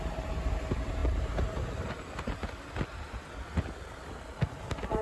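A Kenworth T803 semi truck's pair of Grover 2001 air horns, a blast fading out about half a second in, then the passing truck's engine and road rumble with scattered rattling clicks, and the horns sounding again near the end.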